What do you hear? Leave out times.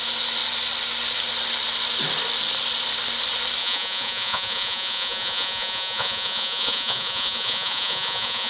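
Chunks of homemade linguiça sausage sizzling as they pre-fry in fat in a metal pot, with a steady hiss. A metal spatula stirs them, now and then giving a short click or scrape against the pot.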